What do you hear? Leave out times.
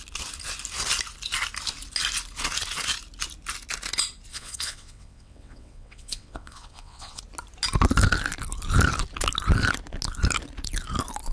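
Close-miked chewing and crunching of crunchy homemade granola mixed into thick yogurt, with a wooden spoon scraping and scooping in a small glass.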